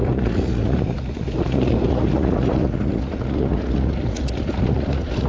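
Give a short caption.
Wind buffeting the microphone of a camera riding along on a bicycle: a steady, loud rumbling rush with no speech.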